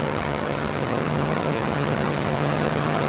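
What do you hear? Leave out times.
Steady rushing noise of typhoon wind.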